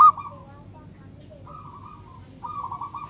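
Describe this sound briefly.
Zebra dove (perkutut) cooing.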